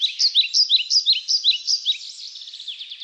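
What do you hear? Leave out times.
Songbird singing.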